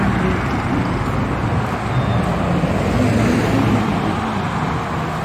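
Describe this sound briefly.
Steady road traffic noise: cars running along a wet city street.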